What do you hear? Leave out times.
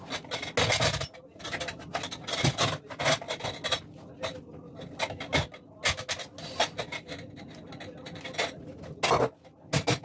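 Dishes, cutlery and dishwasher racks clattering and knocking in short bursts as a dishwasher is loaded and shut.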